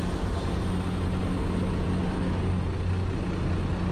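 Steady apron noise of jet aircraft: a loud, constant low hum with a thin high whine over it.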